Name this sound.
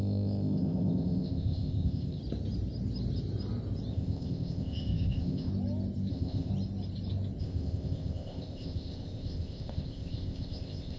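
outdoor ambience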